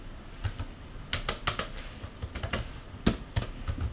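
Typing on a computer keyboard: an irregular run of key clicks that starts about a second in.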